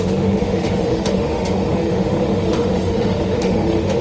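Steady mechanical hum with several held tones and an even level, like a running engine or machine, with scattered light clicks over it.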